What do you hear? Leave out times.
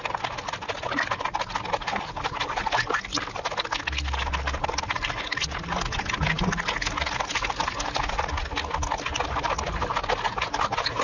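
Close-miked eating sounds of crumb-coated fried mozzarella balls in cheese sauce, played in reverse: dense crunching, crackling clicks and wet, sticky mouth sounds.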